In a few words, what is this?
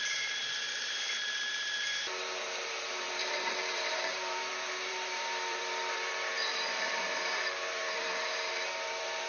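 belt grinder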